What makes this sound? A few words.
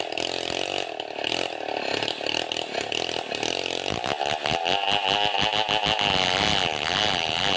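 chainsaw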